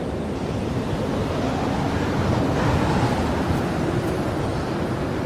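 Steady rushing noise of wind and sea surf, swelling about two and a half seconds in and easing off again.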